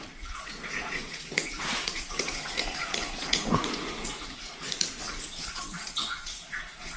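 Fillet knife slicing along a northern pike's backbone toward the tail: a wet, scraping cut through the flesh, with many small quick ticks as the blade rides over the bones.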